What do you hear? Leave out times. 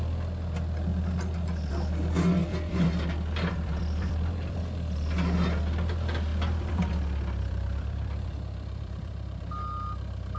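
Doosan DX55WA wheeled excavator's diesel engine running steadily.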